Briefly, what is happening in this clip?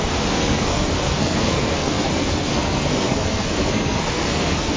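Grain-cleaning plant machinery running: a loud, steady, even hiss and rush with a faint low hum underneath and no breaks.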